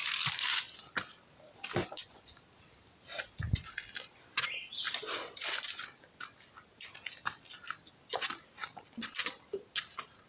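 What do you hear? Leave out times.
Footsteps crunching over dry leaves and twigs on rock, in irregular short crackles, with a steady high-pitched drone in the background.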